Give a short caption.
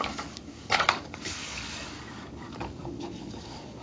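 Page of a paperback picture book being turned: a few light taps of handling.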